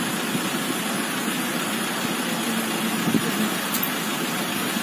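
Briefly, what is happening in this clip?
Steady low rumble of a running vehicle engine under a constant hiss.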